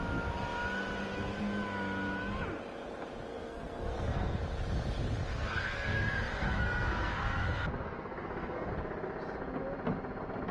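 A vehicle engine running, with a steady two-note tone held twice: first for about three and a half seconds, then again for about two seconds.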